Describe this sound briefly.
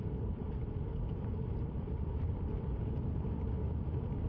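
Steady low rumble of wind buffeting and rolling noise on a camera travelling along a paved trail, with no breaks or sudden sounds.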